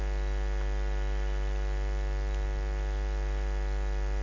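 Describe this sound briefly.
Steady electrical mains hum with a buzzy stack of overtones and a faint high-pitched whine above it.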